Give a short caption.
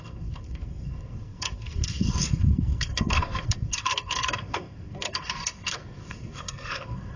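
Irregular metal clicks, clinks and taps of drum brake hardware being fitted by hand: brake shoes and springs worked into place on the backing plate with a long flat tool.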